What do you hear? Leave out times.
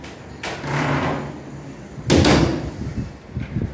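Small wooden wardrobe cabinet doors being moved and pushed shut.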